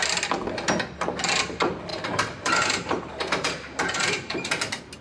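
Ratchet mechanism clicking in a rapid, uneven series as it is cranked round, hoisting a fibreglass hull panel.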